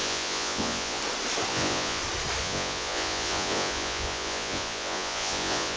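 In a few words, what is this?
swimmer splashing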